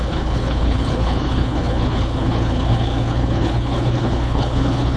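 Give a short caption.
MTZ-80 tractor's four-cylinder diesel engine running steadily while pulling two trailers, heard from inside the cab.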